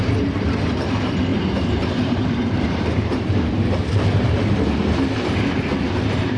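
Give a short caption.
Freight train hopper wagons rolling steadily past at close range: a continuous rumble of steel wheels on the rails with a rapid clatter of clicks.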